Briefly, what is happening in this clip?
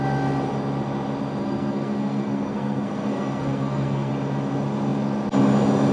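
John Deere 2038R compact tractor's three-cylinder diesel engine running steadily under load, with its 72-inch mid-mount mower deck cutting grass.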